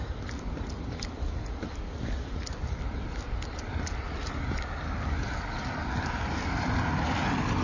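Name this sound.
car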